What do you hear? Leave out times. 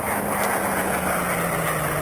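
Rolls-Royce Merlin V12 engine of a Hawker Hurricane fighter running hard through low flypasts.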